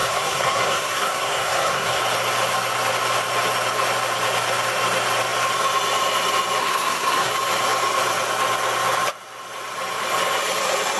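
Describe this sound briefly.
Enco 9 x 20 bench lathe running in reverse, its motor and gear train making a steady whine.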